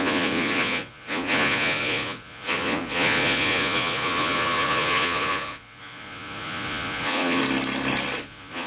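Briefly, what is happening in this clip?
Roughing gouge cutting a spinning spindle blank on a wood lathe, taking it from square toward round: a loud, rough, noisy cutting sound over the lathe's steady low hum.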